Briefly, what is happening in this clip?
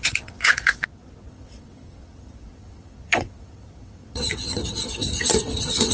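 Batter being made in a glass mixing bowl.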